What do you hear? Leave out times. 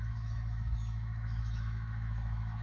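Tractor engine running steadily nearby, a constant low drone, with a few faint high squeaky chirps over it.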